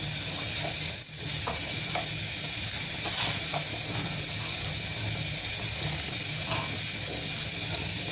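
Pot of vegetable soup boiling while a ladle stirs it: bursts of hissing every second or two, with a few light clicks of the ladle, over a low steady hum.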